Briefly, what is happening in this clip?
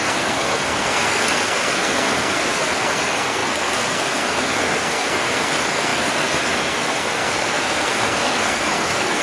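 Steady rain falling on palm foliage and a wet, puddled concrete yard, an even hiss that holds at one level.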